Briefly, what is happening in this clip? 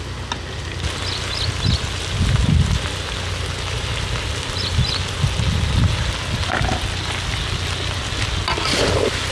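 Onions, tomatoes and green chillies sizzling in a metal kadai while a metal spatula stirs them, scraping against the pan.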